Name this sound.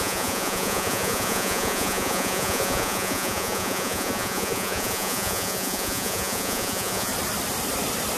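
waterfall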